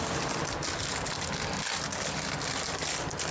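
Plastic packaging crinkling and rustling in the hand: a rapid, irregular run of small crackles as packaged phone covers are handled.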